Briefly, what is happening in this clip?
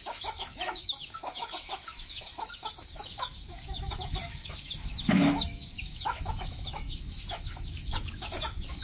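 A brood of chicks peeping without pause in rapid, high chirps while the mother hen clucks among them as they feed.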